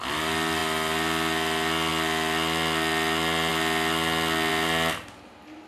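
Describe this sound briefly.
The built-in pump motor of a Soldavac VP-1800 electric desoldering gun running in bursts as the trigger is pulled. There are three short runs.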